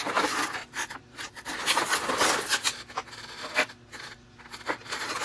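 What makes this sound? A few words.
plastic packaging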